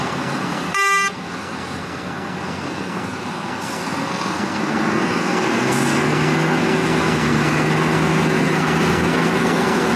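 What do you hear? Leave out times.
Heavy diesel engines of Volvo A30E articulated dump trucks and a tracked excavator running while sand is loaded.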